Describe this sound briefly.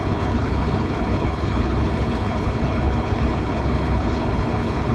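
Steady drone of an ATR 72-600's twin turboprop engines and propellers, heard from inside the cockpit on approach: an even rumble and rush of air with faint steady hum tones running through it.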